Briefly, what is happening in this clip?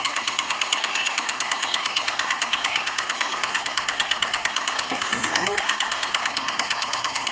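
Small motor of a miniature model engine running steadily with a fast, even buzz, driving a miniature water pump through a rubber-band belt.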